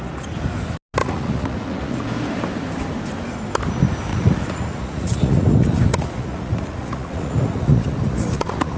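Tennis ball struck by racket in a volley drill on a hard court: a few sharp pops a second or more apart over steady outdoor background noise. The sound drops out for an instant about a second in.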